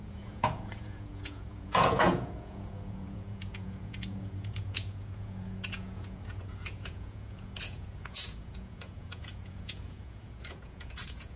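Ratchet head of a torque wrench clicking in irregular strokes as it runs down the bolts of a Harley clutch pressure plate, with a louder metallic clatter about two seconds in.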